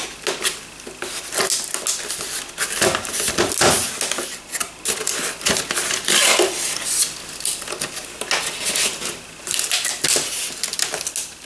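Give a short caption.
Cardboard packaging and plastic toy airplane parts handled by hand as the box is opened: irregular clicks, scrapes and crinkly rustles.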